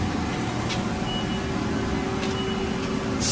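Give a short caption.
Steady hum of running machinery, with a few faint steady tones over it and several light clicks.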